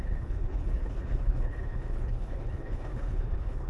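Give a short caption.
Wind rushing over the microphone of a camera riding along a paved bike path, with a steady low rumble from rolling over the asphalt and a faint steady hum.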